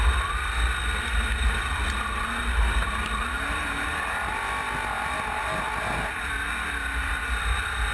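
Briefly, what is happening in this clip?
Sprint car's V8 engine heard from its on-board camera while racing.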